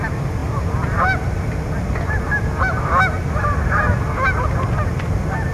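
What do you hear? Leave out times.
A flock of Canada geese honking.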